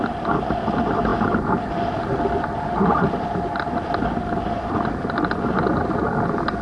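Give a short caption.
Wind rushing over a hang glider in flight and its keel-mounted camera, with irregular buffeting in choppy air and a steady high tone running underneath.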